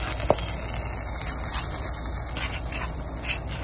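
A spatula scraping and tapping as it spreads soft butter over pancakes on a griddle: a sharp click about half a second in, then a few faint scrapes over a steady low hiss.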